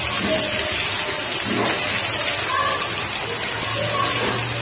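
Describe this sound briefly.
Onions, diced potatoes and chopped tomatoes sizzling in oil in a frying pan while being stirred with a silicone spatula: a steady hiss with a couple of faint clicks.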